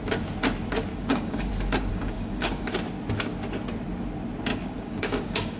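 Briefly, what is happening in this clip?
Irregular small clicks and ticks of a hand screwdriver turning a screw back into the plastic waste ink pad cover on the underside of an Epson L360 printer.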